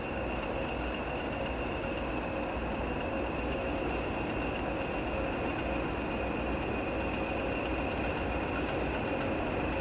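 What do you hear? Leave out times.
Diesel locomotive-hauled train running, growing slowly louder, with a high steady whine over the rumble.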